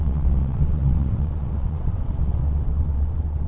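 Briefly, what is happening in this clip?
Wind rushing over the microphone with road noise, recorded at speed from a moving vehicle.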